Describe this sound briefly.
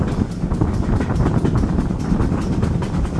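Steam locomotive running at speed, heard from the footplate.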